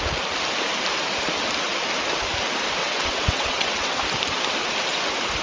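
Rain falling steadily on tea bushes and surrounding vegetation: an even hiss with a few faint ticks of drops.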